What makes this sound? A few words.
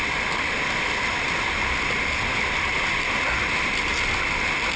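river rapids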